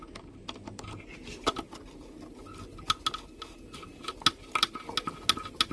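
A screwdriver worked around a motorcycle throttle body's hoses, clamps and connectors during reassembly, making scattered small clicks and taps of metal and plastic that grow busier about halfway through.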